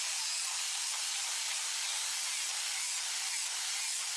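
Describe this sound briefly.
Electric angle grinder running steadily, its disc grinding and shaping a sonokeling (Indonesian rosewood) knife handle: a continuous high hiss.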